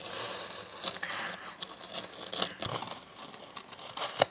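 Plastic toy horse figurines pushed and tapped across loose granular arena bedding: a rustling, scraping patter with scattered small clicks as the horses are made to trot.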